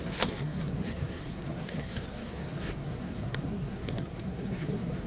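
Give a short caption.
Paper stickers being peeled from their backing sheet and pressed down on paper by hand: rustling and crinkling with scattered sharp clicks and taps, over a steady low hum.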